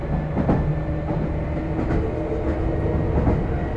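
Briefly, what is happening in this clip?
Meitetsu 6000 series electric train running between stations, heard from inside the car: a steady rumble with motor and gear whine tones that slowly shift in pitch, and the clickety-clack of wheels over rail joints.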